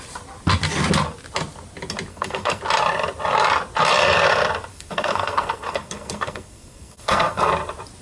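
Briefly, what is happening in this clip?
Handling noises from a wooden box coffee grinder and its small drawer being turned over and set about on a wooden workbench: scattered clicks, light knocks and rubbing of wood and metal.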